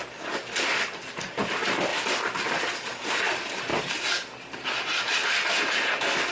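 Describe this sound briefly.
A cardboard shipping box being opened and handled by hand.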